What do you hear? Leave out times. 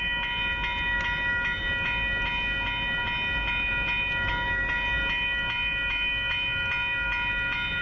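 Grade-crossing warning bells ringing continuously at an active railroad crossing, several bells overlapping in a fast, steady ring.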